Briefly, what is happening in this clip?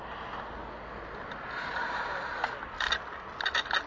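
A bicycle being ridden, heard from a camera on its front fork: a steady low rumble of tyres and wind, broken a few times by short bursts of rapid clicking and rattling from the bike.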